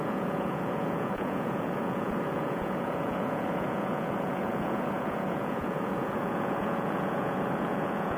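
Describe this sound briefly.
Paramotor trike's engine and propeller running at steady cruise power in flight: a constant, unchanging drone.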